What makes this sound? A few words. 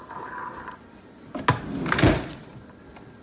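hand mixer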